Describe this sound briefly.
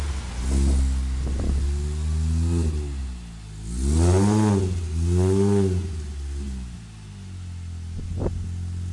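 Small hatchback's engine being revved.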